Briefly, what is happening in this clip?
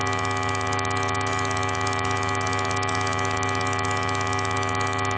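A dense, unbroken drone of many steady tones held at once, with a hiss above them, slowly swelling in loudness. It has the alarm-like quality of a siren but holds its pitch without rising or falling.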